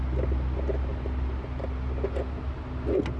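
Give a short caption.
Scattered light metallic clicks and knocks as a windshield wiper linkage and its mounting bolts are handled and set in place, over a steady background hum.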